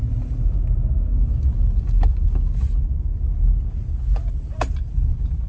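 Car driving over an icy, snow-covered driveway, heard from inside the cabin: a steady low rumble of engine and tyres, with a few short sharp clicks.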